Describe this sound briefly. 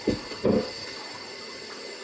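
A few knocks and clatters of kitchen things.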